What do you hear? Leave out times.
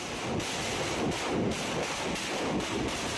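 A 20-foot Narakasura effigy packed with some 200,000 firecrackers goes off in a dense, continuous crackle of bangs.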